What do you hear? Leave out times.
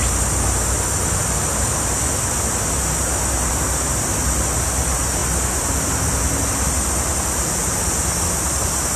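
Insects giving a steady high-pitched drone.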